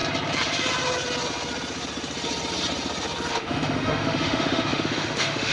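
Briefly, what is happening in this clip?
Homemade engine-driven circular saw bench running steadily while ripping teak boards: the engine's fast, even pulsing under the rasp and whine of the blade in the wood, the tone shifting a few times as the boards are fed through.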